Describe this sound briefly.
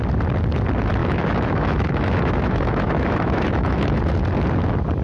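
Steady wind rush on the microphone of a moving motorcycle, with the bike's engine and road noise running underneath.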